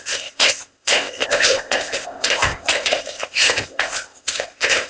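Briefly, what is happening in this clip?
Steel spoon scraping and clicking against a steel plate in quick, irregular strokes as salt is scooped off it.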